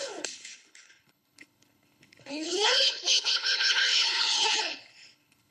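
A toddler's high-pitched laughing: a brief squeal at the start, then after a pause a run of giggles lasting about two and a half seconds.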